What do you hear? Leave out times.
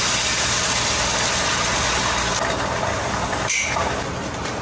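A sharp knock.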